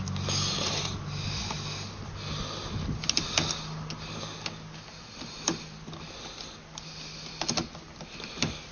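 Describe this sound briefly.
Saw chain of an angle-grinder chainsaw attachment being seated by hand on its guide bar.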